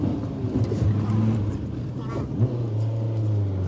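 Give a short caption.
VW Golf Mk3 estate's engine, heard from inside the cabin, revving up and down as the car is driven hard on a gravel road.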